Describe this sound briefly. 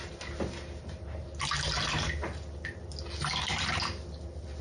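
Soapy water streaming and squelching out of sponges as they are squeezed and lifted in a sink of sudsy rinse water: three long gushes.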